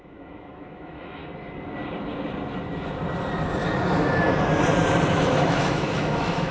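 Steady drone of an aircraft in flight, fading in from silence and growing gradually louder.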